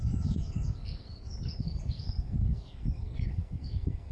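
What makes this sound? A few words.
songbird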